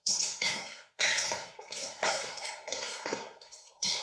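Bare hands tossing baked chicken wings in a thin lemon-juice sauce in a stainless steel bowl: an irregular run of wet squelches and slaps, two or three a second.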